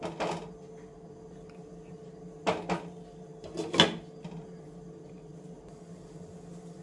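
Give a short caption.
A glass lid set down on a nonstick frying pan of simmering gravy.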